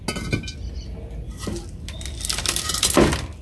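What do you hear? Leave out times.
Clay bricks being worked out from under a freshly cast cement-and-ceramic planter: brick scraping on the concrete base.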